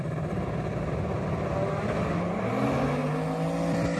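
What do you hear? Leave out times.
Race cars' engines at full throttle, loud, with the pitch climbing and dropping back as they accelerate through the gears.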